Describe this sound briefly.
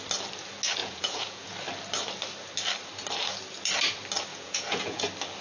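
Cashew nuts sizzling as they fry in ghee and oil in an iron kadai, stirred with a steel spoon that scrapes against the pan in short, irregular strokes over a steady frying hiss.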